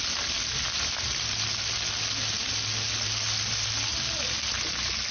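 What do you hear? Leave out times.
Turmeric-and-chilli-marinated catfish pieces sizzling as they shallow-fry in hot oil, a steady hiss with scattered small pops.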